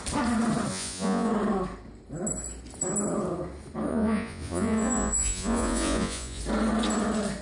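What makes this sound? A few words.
dog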